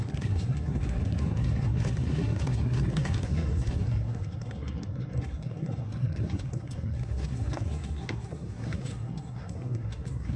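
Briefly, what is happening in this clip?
A car driving over a rough, stony dirt road, heard from inside the cabin: steady engine and tyre rumble with frequent rattles and knocks from the bodywork and gravel.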